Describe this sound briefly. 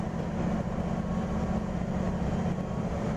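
AN8800 diesel railcar running under power, heard from inside the car.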